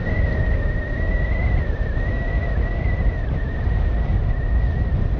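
Strong wind buffeting the microphone in a loud, constant low rumble, with a steady high whine that wavers slightly in pitch running over it.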